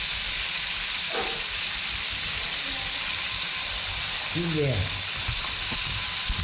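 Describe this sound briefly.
Food frying in hot oil in a pan over a high flame, a steady sizzle.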